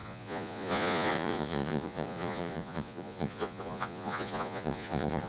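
Close handling noise: rustling with scattered light knocks and clicks as a camera and phone are moved about by hand. The sound starts about half a second in, and there is a cluster of sharper knocks near the end.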